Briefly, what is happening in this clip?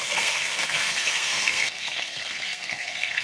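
Small fish sizzling in hot oil in an iron wok over a wood fire, with a metal spatula scraping and clicking as the fish are turned.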